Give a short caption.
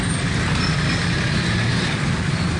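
Steady low rumble of road traffic, unbroken throughout.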